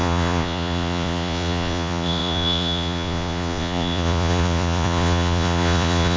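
Steady city road-traffic noise, with faint high horn-like tones in the first three seconds. A louder low rumble comes in about four seconds in.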